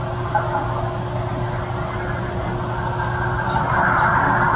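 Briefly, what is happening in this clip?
Outdoor street ambience.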